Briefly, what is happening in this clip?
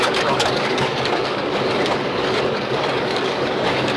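Subaru Impreza rally car heard from inside the cabin at speed on gravel: the engine holds steady revs under a constant hiss and patter of gravel and stones thrown against the underbody and wheel arches.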